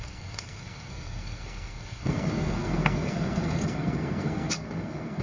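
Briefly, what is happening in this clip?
Raw pork rib chunks frying in hot oil in a nonstick pan.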